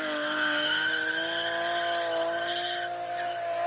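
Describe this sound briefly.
A rally car's engine running hard, its revs climbing and dropping over and over with several deep dips as it is driven flat out on the hill-climb.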